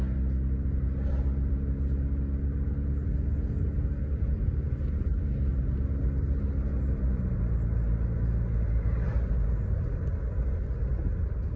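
Car engine and road rumble heard from inside the cabin while driving, a steady low hum whose pitch eases down slightly partway through.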